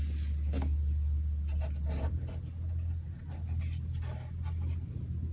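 Thick, stiff pages of a large-format picture atlas being handled and turned over, with soft scraping rustles and a sharper tap near the end, over a steady low hum.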